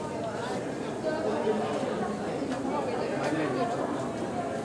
Sonido ambiente en el piso 1 del bloque 15 de la Universidad de Medellín en la Facultad de derecho, se escuchan voces, pasos, golpes en barandas metálicas. También se escuchaban los estudiantes dirigiéndose a sus salones para las clases de las 10 am.
Coordenadas: 6°13'56.1"N+75°36'37.0"W
Sonido tónico: voces hablando, pasos.
Señales sonoras: chillido de los zapatos, golpes en barandas metalica.
Grabado a la altura de 1.60 metros
Tiempo de audio: 3 minutos con 49 segundos.
Grabado por Stiven López, Isabel Mendoza, Juan José González y Manuela Gallego con micrófono de celular estéreo.